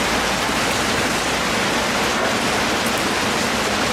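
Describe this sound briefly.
Heavy rain falling steadily, a dense even hiss with a few sharper drop hits.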